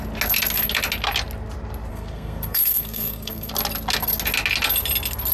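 Steel tow chain being handled, its links clinking and rattling in irregular bursts, with one louder clank about two and a half seconds in. A steady low hum runs underneath.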